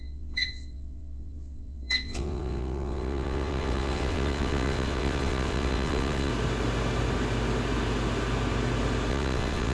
Sound effects > Objects / House appliances
MACHAppl-Samsung Galaxy Smartphone Microwave, Press Buttons, Start, Run, Stop, Beeping Nicholas Judy TDC
A microwave pressing buttons, starting, running and stopping with beeps.